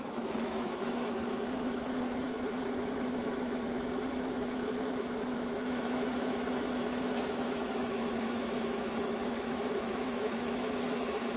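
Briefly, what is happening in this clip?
MAP gas torch flame burning steadily with a constant rushing hiss and a low hum while it heats a small brass aeolipile.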